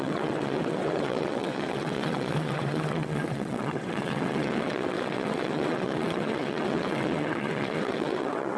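Lava fountains of the Tolbachik fissure eruption: a steady, dense rushing noise, deep-toned and unbroken.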